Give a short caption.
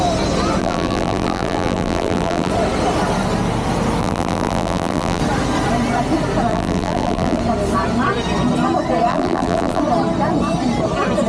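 Ride truck's engine running steadily as the carriage drives slowly.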